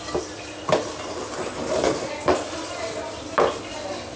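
A few sharp, light knocks of a frying pan and utensils being handled on the stove, about a second apart.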